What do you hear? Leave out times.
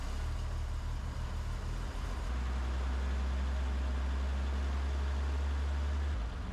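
Maybach HL42 six-cylinder petrol engine of a WWII German halftrack running, now that its magneto has been refitted and timed.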